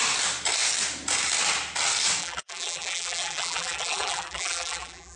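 Fried gond (edible gum) puffs being crushed under a steel bowl pressed on a steel plate: repeated crunching, scraping strokes, about one and a half a second, thinning out near the end.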